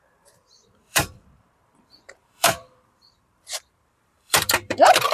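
Two sharp knocks, about a second and a half apart, of a rubber mallet striking a plastic wheel cover on a car wheel. Near the end comes a rapid clatter and scraping of the plastic cover.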